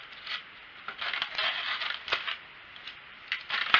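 A drone landing-gear leg being worked out of its polystyrene foam packaging insert: irregular rubbing and scraping of the part against the foam, with a sharp click about two seconds in and another near the end.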